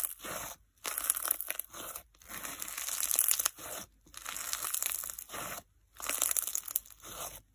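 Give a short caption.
Snow-packed fizz slime being pressed, squeezed and stretched by hand, giving crisp crackling and crunching in repeated bursts.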